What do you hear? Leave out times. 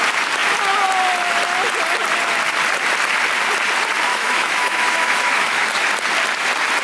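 Large audience applauding steadily, with a few scattered voices calling out over the clapping.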